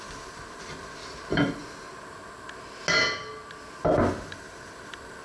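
A metal pot and dishes being handled and set down on a wooden kitchen worktop: a dull knock, then a sharp clank with a short ring about two and a half seconds in, then a double knock a second later.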